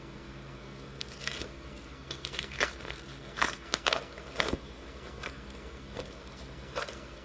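A cardboard mailer being opened by hand: scattered crackles and rustles of cardboard and paper packaging.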